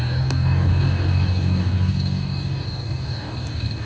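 Low, steady engine rumble of a vehicle, swelling slightly about a second in and easing off toward the end.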